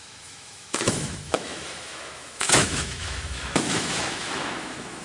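Aerial display firework shells booming four times, the first about half a second in and the loudest about two and a half seconds in, each sharp report trailing off in a rumble.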